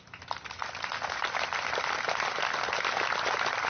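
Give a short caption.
Crowd applauding outdoors.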